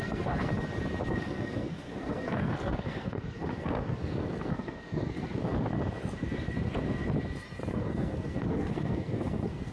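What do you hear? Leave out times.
Wind buffeting a phone's microphone: a gusty, uneven rumble, with a faint steady high tone running through most of it.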